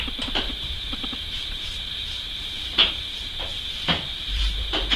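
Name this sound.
paintbrush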